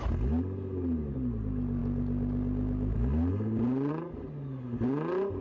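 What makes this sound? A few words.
car engine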